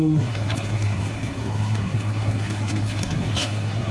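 Low steady hum under faint clicks and rustles of a plastic water bottle and its cap being handled. A short steady pitched tone sounds at the very start.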